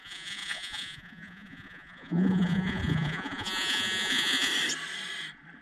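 A scuba diver breathing through a regulator: a hiss of inhaled air, then a low rush of exhaled bubbles a little past one and a half seconds in, then a second, louder inhalation hiss.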